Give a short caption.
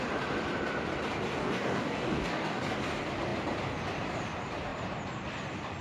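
R62A subway train running across a steel elevated structure overhead.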